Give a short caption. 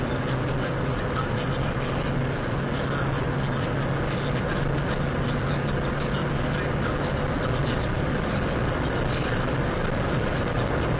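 Steady drone of a car cruising at motorway speed, heard inside the cabin. A constant low engine hum runs over tyre and wind noise, loud and unchanging.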